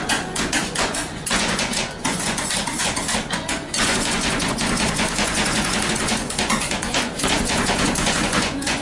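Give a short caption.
Two metal spatulas chopping and scraping ice cream on the steel cold plate of a rolled ice cream machine.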